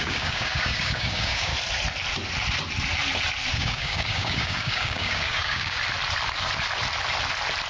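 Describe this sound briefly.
Whole fish deep-frying in hot oil: a steady, dense sizzling crackle.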